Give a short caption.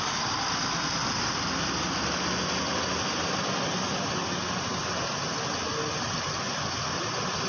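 Coach bus engine running as the bus pulls away and drives off, its sound slowly fading.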